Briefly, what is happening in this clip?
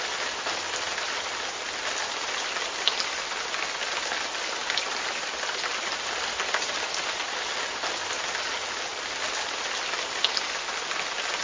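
Steady rain: an even hiss of falling rain with an occasional sharper drop tick standing out.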